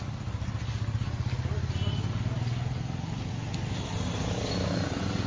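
Small motorcycle engine running steadily nearby, a low pulsing drone that grows louder about half a second in, over street noise.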